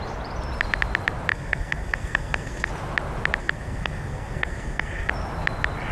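An irregular run of short, sharp ticks, about three to four a second, starting about half a second in, over faint background noise.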